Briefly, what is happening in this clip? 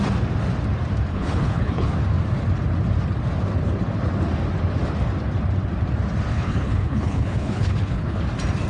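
Freight train of autorack cars rolling past close by: a steady rumble of steel wheels on rail, with two sharp clanks.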